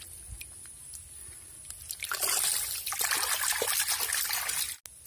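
Muddy water trickling and sloshing in a flooded mud hole, starting about two seconds in and cutting off suddenly near the end.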